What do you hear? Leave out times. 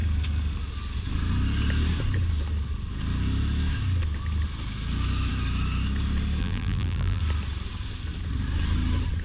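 ATV engine running while riding a trail, its revs rising and falling again and again as the throttle is worked.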